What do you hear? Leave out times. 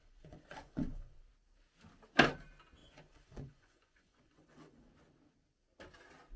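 Scattered knocks and clunks of a wooden plank and hand tools being handled on a work platform.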